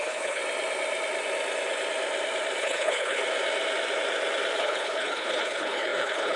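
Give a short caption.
Radio-controlled model construction machines, a scale Volvo L250G wheel loader and a Grand Hauler truck, running together: a steady engine-like drone with rattling.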